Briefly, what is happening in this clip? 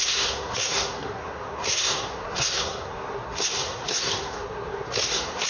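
Tokyo Marui MEU 1911 gas blowback airsoft pistol, with a metal slide and frame kit, firing shot after shot on propane from an extended magazine.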